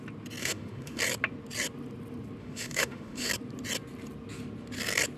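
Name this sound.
knife scraping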